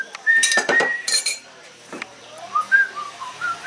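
A person whistling a tune in held notes, then shorter rising and falling ones. Sharp clinks of tableware come about a second in.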